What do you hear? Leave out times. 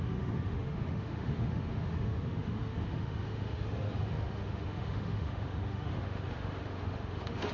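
Motor scooter underway, its engine running under a steady rush of wind and road noise.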